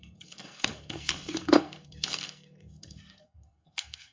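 Cordless hammer drill running with a low steady hum that stops about three and a half seconds in, with several sharp clacks over it.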